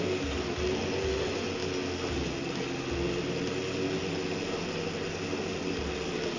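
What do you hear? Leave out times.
Electric Crazy Cart go-kart driving under its own steering: a steady motor whine whose pitch wavers slightly, with short, irregular lower whirs underneath.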